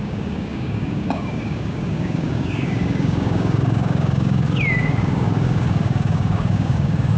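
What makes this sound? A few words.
vehicle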